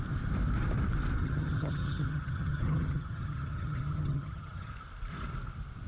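Wind rumbling on the microphone over the rush and splash of river water along a kayak hull as it is paddled, swelling a few times.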